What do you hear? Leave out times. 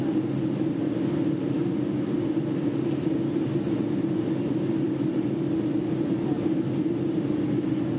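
Steady low drone of a Boeing 757-200's jet engines and airflow, heard inside the passenger cabin in flight.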